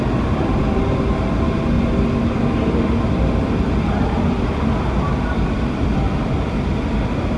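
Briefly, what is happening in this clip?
Strong wind buffeting the microphone: a steady low rumble that does not rise or fall.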